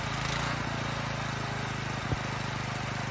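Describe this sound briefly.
420cc single-cylinder four-stroke engine running steadily through its stock muffler.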